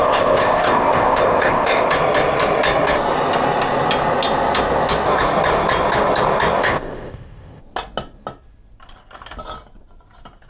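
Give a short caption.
Angle grinder cutting 40 by 40 mm steel box tube, its pitch rising as the cut frees.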